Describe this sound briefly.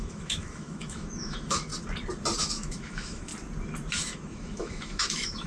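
Scattered clinks and knocks of dishes and utensils.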